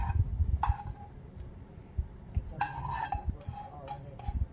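Metal lid clanking and scraping against a frying pan as it is set over the pan, with a few sharp ringing clanks and then a run of small clicks near the end.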